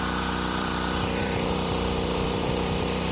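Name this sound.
pressure washer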